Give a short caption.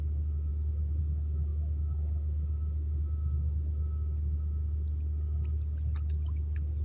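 Steady low rumble outdoors, with a few faint bird calls.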